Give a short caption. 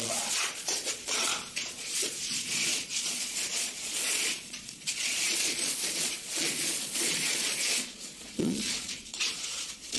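Plastering tools, a straightedge among them, scraping and rubbing over wet cement plaster on a wall in repeated irregular strokes. Short knocks come and go.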